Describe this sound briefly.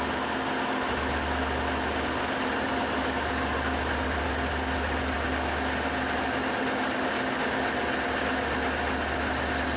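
Milling machine spindle running with an end mill cutting into an aluminium block, a steady machining whir.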